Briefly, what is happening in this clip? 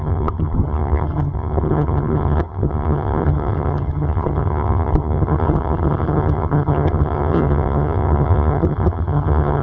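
River current heard underwater over a cobble bed: a steady, muffled rushing rumble with many small clicks and knocks scattered through it.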